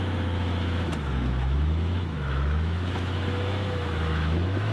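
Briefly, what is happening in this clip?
A 4WD ute's engine labouring up a steep, rutted dirt climb.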